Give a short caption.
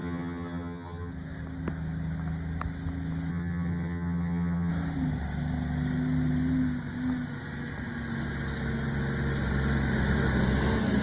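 Garbage truck diesel engines running as a rear-loader truck drives up, its engine note changing with speed and loudest as it passes close.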